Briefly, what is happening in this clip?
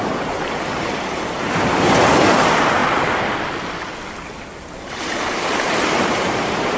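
Small waves breaking on a sandy beach.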